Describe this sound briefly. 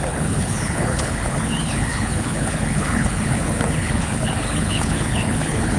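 Outdoor ambience: scattered short bird calls over a steady background noise that slowly grows a little louder.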